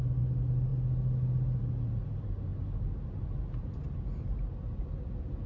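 Chrysler 300 driving, heard from inside the cabin: a steady low engine note that drops away about one and a half seconds in, leaving the low rumble of tyres and road.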